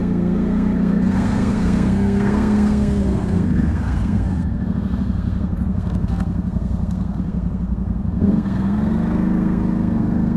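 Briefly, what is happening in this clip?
Can-Am Outlander 1000 ATV's V-twin engine running steadily under load on snow tracks, its revs rising and falling several times.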